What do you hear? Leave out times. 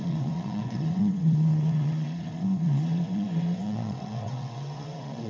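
Dodge monster truck's engine revving up and down over and over on the course.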